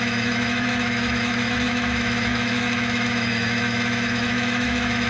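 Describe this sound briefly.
Steady buzzing drone of a small aircraft's propeller and motor, heard from a camera on board, holding one unchanging pitch, with a low fluttering rumble underneath.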